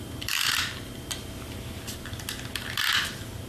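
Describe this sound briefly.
Double-sided tape worked from a handheld tape dispenser and pressed down around a foam shaker's edge: a string of short crackling, scratchy bursts with a few sharp clicks, coming at uneven gaps.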